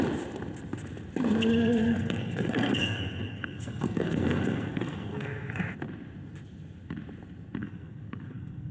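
Tennis rally on a hard court: about five racket strikes on the ball, roughly a second and a half apart, with a player's short grunt on some shots. The hitting stops about five and a half seconds in, leaving quiet arena room tone.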